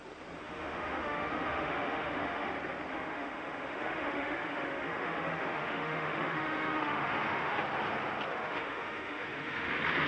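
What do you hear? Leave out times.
Vehicle engine and road noise.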